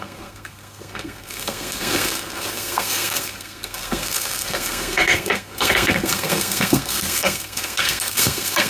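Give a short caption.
Plastic packing material crinkling and rustling inside a cardboard box.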